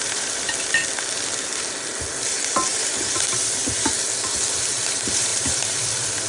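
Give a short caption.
Curry leaves sizzling in hot oil in a saucepan.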